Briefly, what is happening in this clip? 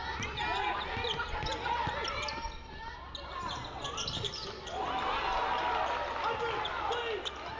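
Live sound of a basketball game in a gym: a basketball dribbling and bouncing on the hardwood floor amid players' and spectators' voices and shouts.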